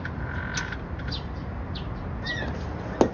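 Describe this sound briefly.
Steady background hiss with scattered sharp knocks and clicks, some in quick pairs, and a few faint chirps.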